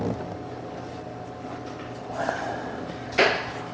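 An electrical connector being pushed back onto the EVAP vent solenoid by hand: faint handling scuffs, then a short plastic snap-and-scrape about three and a half seconds in as it seats, over a low steady hum.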